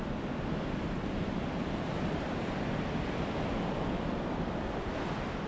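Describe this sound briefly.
Sea waves breaking and washing up a sandy shore, with wind buffeting the microphone.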